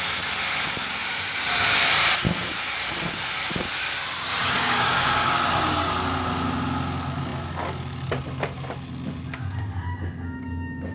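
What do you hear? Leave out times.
Electric angle grinder cutting.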